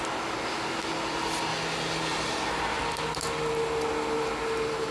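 A few small clicks and ticks of a small screwdriver working the tiny screws out of a Photon keychain light's metal body, with the key ring jostling, the sharpest pair about three and a half seconds in, over a steady background hum.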